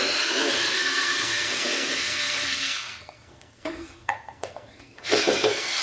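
Electric drill/screwdriver whining steadily as it backs out the screws holding a wall-mounted table to its brackets. It stops about two and a half seconds in, a few knocks follow, and it starts again for a second run near the end.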